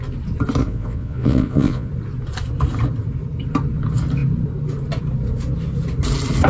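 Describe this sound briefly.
Kitchen tap running into a sink as lettuce is rinsed, in two stretches of steady splashing hiss, with quieter handling of the leaves between and after.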